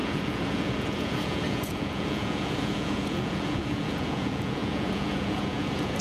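A steady, unchanging machine drone with a constant low hum.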